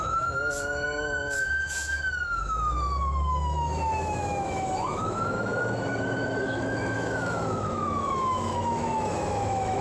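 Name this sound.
siren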